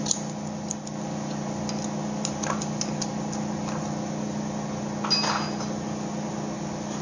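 Scattered metal clicks and clinks as a collet holder is fitted to a horizontal boring machine, with a louder ringing metal clink a little after five seconds in. Under it runs a steady machine hum.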